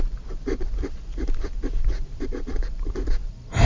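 Writing on paper: a run of short scratching strokes that stops shortly before the end.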